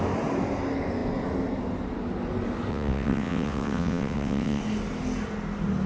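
City street traffic noise: a steady low rumble of vehicle engines with a wavering hum.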